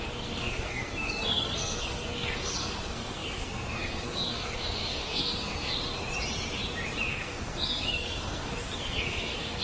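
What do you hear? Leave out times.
Many small birds chirping and trilling without a break, over a steady low outdoor noise floor with a faint steady hum.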